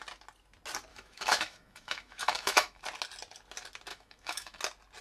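Fishing lures and their plastic packaging being handled: irregular rustles and light clicks, a handful of separate bursts.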